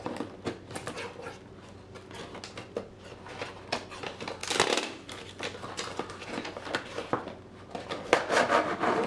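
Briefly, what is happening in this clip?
Hard clear-plastic and cardboard packaging of a GoPro Hero 5 being opened by hand.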